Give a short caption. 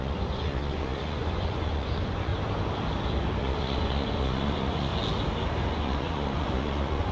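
Steady low rumbling background noise with a faint hum, unchanging throughout.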